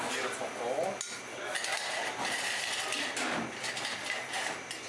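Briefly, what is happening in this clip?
Metal spoon clinking and scraping against a stainless steel saucepan as soup is spooned and tipped out into a bowl, with several sharp metallic knocks.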